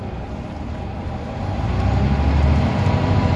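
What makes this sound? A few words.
bus engine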